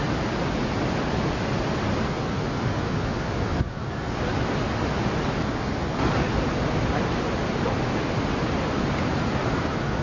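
Steady city street ambience: an even, featureless roar with no distinct events, dipping briefly about three and a half seconds in.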